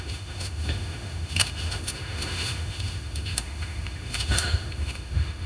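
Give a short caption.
Plastic wiring-harness connectors being pushed onto ignition coils by a gloved hand.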